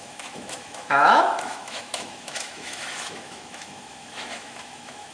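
Table knife scraping and lightly clicking against a ribbed aluminium ramekin while mashed potato is spread smooth, in faint scattered clicks. About a second in there is a brief vocal sound from a person.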